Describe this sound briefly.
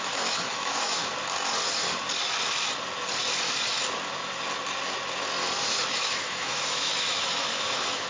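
Wood lathe running with a steady hum while a hand-held turning chisel cuts a spinning wooden spindle, giving a continuous scraping hiss.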